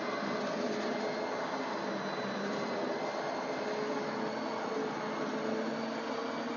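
Electric hand (immersion) blender running steadily in a pot of soft-boiled pearl barley and rice, pureeing it to a smooth mash. The motor stops abruptly near the end.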